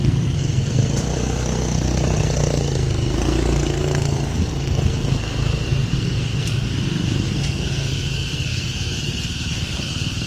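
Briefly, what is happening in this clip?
Steady street traffic dominated by motorbike engines, heard from an open cyclo (pedicab) moving along the road.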